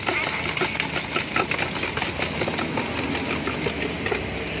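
Hot oil sizzling in a wok of frying food, with many small irregular crackles and pops over a low steady hum.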